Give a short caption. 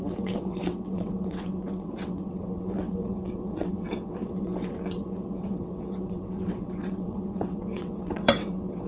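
Close-up eating sounds of iceberg lettuce wraps.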